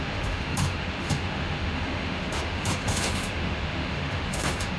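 A knife cutting through the sealing tape along the edge of a large cardboard box, heard as a handful of short, sharp clicks and scrapes spread across a few seconds over a faint steady hum.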